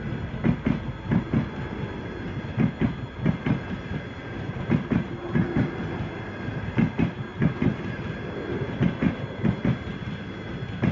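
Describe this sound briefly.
Passenger coaches rolling past close by, their wheels knocking over the rail joints in a rhythmic clickety-clack over a steady rumble.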